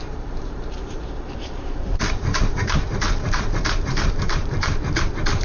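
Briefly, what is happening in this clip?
Chinese cleaver chopping green onions on a round end-grain wooden chopping board: a single chop.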